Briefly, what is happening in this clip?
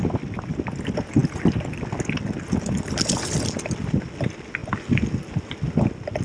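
Gravel bike rattling over a rough, washboarded gravel road: a constant irregular clicking rattle, the "taca, taca, taca" of a loose Allen key carried on the top tube, with tyre noise and wind on the microphone. Part of the rattle comes from the front and rear wheel hub cones working loose on the rough surface.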